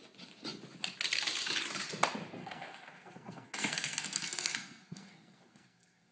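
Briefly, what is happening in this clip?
A miniature pinscher dashing around on carpet, panting.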